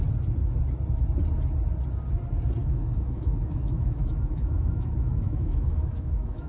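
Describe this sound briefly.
Car horn sounding.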